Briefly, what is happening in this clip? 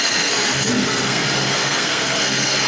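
Automatic silage baler-wrapper running steadily, its rollers turning the round bale as stretch film is wound onto it, a continuous mechanical clatter and hum.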